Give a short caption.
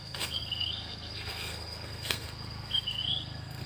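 An insect's steady high-pitched drone with rustling and snapping of undergrowth.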